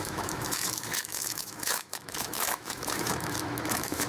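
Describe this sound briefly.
Trading cards being handled and flipped through: scattered clicks, slides and rustles of card stock.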